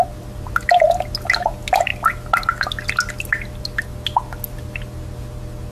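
Oil dripping and plopping as it pours into a small pool, a quick run of drips that thins out and stops about four and a half seconds in. A steady low hum runs underneath.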